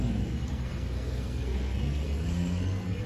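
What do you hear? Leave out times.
Porsche cars, a 911 and a Cayenne among them, pulling away slowly one after another.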